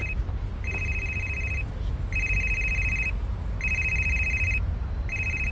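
Mobile phone ringing: a high, trilling ring about a second long, repeated five times with half-second gaps. The last ring is cut short near the end.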